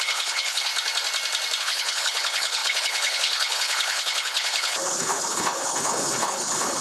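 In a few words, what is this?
treadmill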